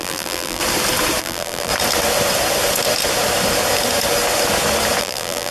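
Knife whittling a small piece of wood by hand, giving a few sharp clicks and scrapes, the loudest about one and a half seconds in. Underneath runs a steady drone of night insects.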